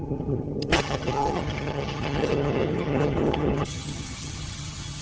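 A close lightning strike: a sharp thunder crack about a second in, with a brief shout just after, followed by heavy low rumbling thunder. Near the end this cuts to a softer, steady rumble with hiss.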